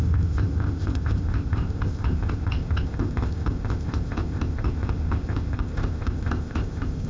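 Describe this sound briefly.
Skid steer loader's diesel engine running steadily, heard from inside the cab, with a constant fast clatter over a deep drone.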